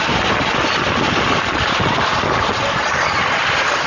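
Wind rushing over the microphone together with the running and rattling of a pickup truck driving over a rough dirt road, heard from its open cargo bed: a steady noisy rush with small irregular jolts.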